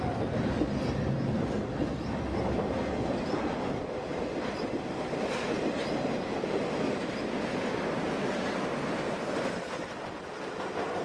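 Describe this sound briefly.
Freight cars of a CP Iron Highway intermodal train, highway trailers on low flatcars, rolling steadily past at close range: a continuous rumble with the wheels clattering over rail joints.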